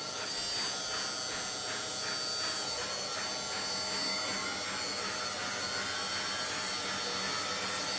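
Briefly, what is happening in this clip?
Hydraulic pump motor of an RC Caterpillar M322D model excavator running with a steady electric buzz and whine while the boom lifts.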